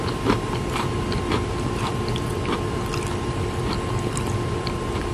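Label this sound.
chewing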